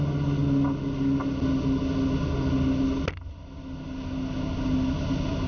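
Motorboat engine running steadily at cruising speed, with rushing water and wind from the churning wake. About three seconds in, a sharp click and a brief drop in level break the drone, then it steadies again.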